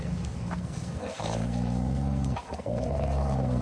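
Two long, low roars, each about a second, the first about one and a half seconds in and the second near the end, over a low rumble.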